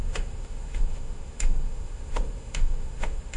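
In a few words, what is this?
computer keyboard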